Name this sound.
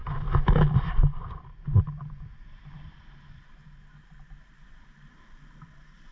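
seaplane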